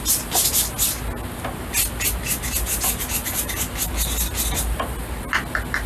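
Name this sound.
paintbrush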